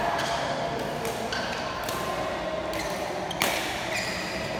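Badminton rally: rackets smacking a shuttlecock in a string of sharp hits, with short high squeaks from shoes on the court floor.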